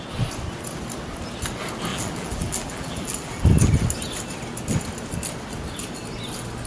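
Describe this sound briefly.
Horse's hooves thudding and scuffing in soft arena dirt as it lopes and spins.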